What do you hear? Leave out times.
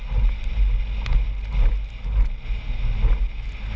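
Small boat running fast across wind-chopped water.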